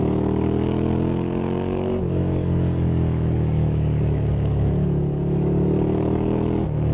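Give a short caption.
Ducati Scrambler 800's air-cooled L-twin engine under way, its pitch climbing as it accelerates and dropping sharply several times at gear changes. Between the climbs it falls away slowly as the bike slows.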